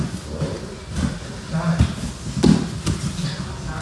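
Grapplers moving and scuffling on a foam mat, with one sharp slap about two-thirds of the way through. Indistinct voices in the background.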